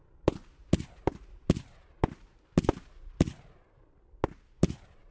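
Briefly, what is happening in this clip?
A 150-shot, 20 mm firework cake firing its tubes in quick succession.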